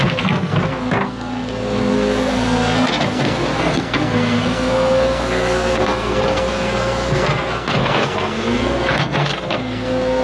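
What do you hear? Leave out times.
Cat mini excavator's diesel engine running under load, its note shifting as the hydraulics work the boom and bucket, with scattered clanks and knocks as the bucket digs and dumps dirt and rocks.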